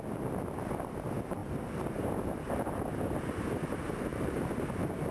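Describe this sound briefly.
Ocean surf breaking and washing up a beach in a steady loud rush, with wind buffeting the microphone.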